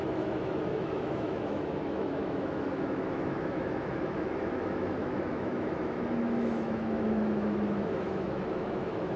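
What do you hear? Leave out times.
Bus cabin noise: the Scania K410IB coach's engine running steadily, heard from inside, with a few long drawn-out tones that shift slowly in pitch.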